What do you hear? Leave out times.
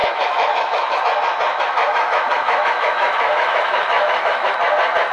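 Model train locomotive running, a steady rapid mechanical chatter with almost no low end.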